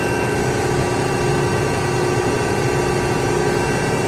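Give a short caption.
CNC servo press brake running.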